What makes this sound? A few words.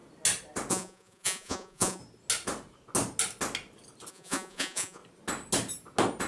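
hammer on anvil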